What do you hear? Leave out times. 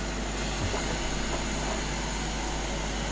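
Steady whirring hiss of a fan or air blower.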